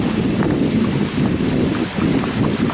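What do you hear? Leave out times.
Light, gusty wind buffeting the microphone: an uneven low rumble that swells and dips.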